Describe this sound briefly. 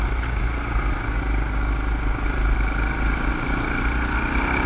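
Dual-sport motorcycle engine running beneath the rider, its revs climbing and dropping several times as it is throttled along. Heavy wind rumble on the helmet-mounted microphone runs under it.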